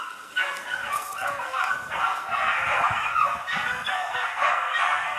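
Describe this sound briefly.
A pack of beagles in full cry on a jumped swamp rabbit: several hounds baying at once, their voices overlapping.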